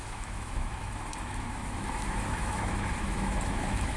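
Wind buffeting the microphone as a steady low rumble, with the faint hiss of light rain beginning to fall.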